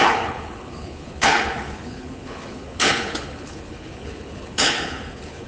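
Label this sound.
knocks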